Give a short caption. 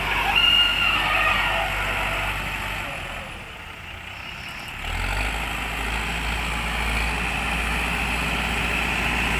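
Terex backhoe loader's diesel engine running steadily as the machine works across a ploughed field.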